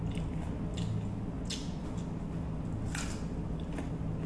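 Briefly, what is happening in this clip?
Close-up biting and chewing of crunchy mango slices: scattered crisp crunches and wet mouth clicks over a low steady hum.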